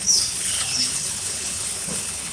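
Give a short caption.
Forest ambience.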